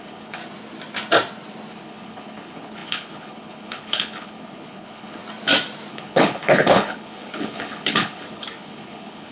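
Scattered sharp clicks and taps of pliers and small parts being worked on a scale model truck's leaf-spring suspension. A quick cluster of clicks a little past halfway is the loudest.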